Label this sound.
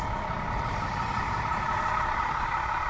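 truck engine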